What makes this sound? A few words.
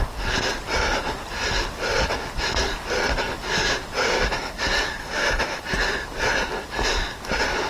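breathing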